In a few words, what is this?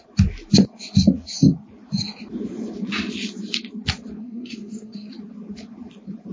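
rolling pin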